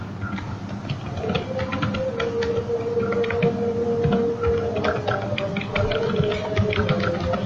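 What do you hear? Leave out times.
Computer keyboard typing: faint, irregular keystrokes in short runs separated by brief pauses.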